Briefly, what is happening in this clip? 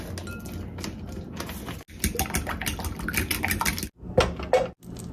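Kitchen sounds in short snippets cut one after another while eggs are mixed and scrambled: light clinks and taps of a utensil on a glass mixing bowl and a frying pan.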